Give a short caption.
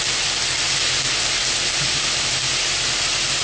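Sliced onions sizzling steadily as they fry and brown in coconut oil in a nonstick frying pan.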